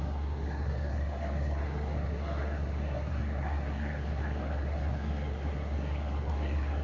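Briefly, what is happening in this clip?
A steady low mechanical drone, like a heavy diesel engine idling or large machinery running, unchanged throughout. Faint voices in the background.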